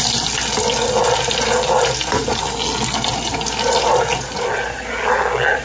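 Kitchen tap running into a sink, with one short knock about two seconds in.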